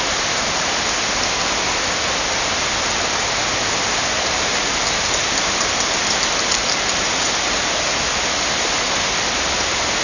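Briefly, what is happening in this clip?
Steady, even hiss without any pitch.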